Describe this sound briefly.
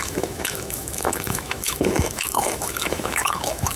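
Close-miked eating by mouth: irregular crisp crunches and wet chewing as crunchy food and curry with rice are bitten and chewed, a few louder crunches standing out.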